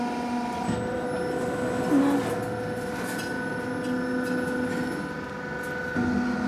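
A colour-steel glazed tile roll forming machine running, rolling steel sheet into a tile profile. Its drive and rollers give a steady hum with several held tones, and a lower tone drops out and comes back a few times.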